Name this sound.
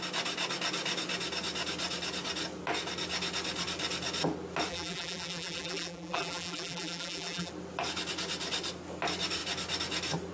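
knife polishing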